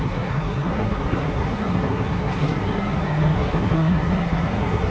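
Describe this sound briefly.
Airbus A320 jet engine heard from inside the cabin over a steady low rumble.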